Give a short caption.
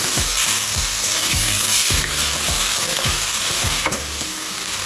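Food sizzling in a hot wok as a brown thickened sauce goes in over fried tofu and pork, with a wooden spatula stirring and scraping the wok.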